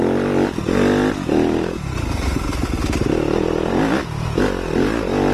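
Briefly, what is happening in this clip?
Dirt bike engine revving hard and cutting back again and again.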